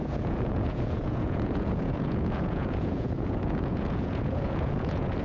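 Steady wind rush buffeting the onboard camera's microphone on an outboard-powered offshore race boat running at speed, with the engine and the hull on the water mixed in beneath it.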